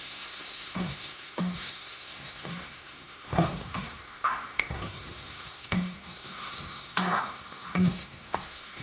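Chopped tomatoes, onions and green chillies sizzling in oil in a steel pan, stirred with a wooden spatula that scrapes and knocks against the pan at irregular moments over a steady frying hiss.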